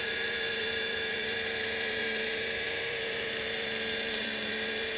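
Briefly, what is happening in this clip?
Steady electric hum of a small motor running, a constant whine that holds its pitch throughout.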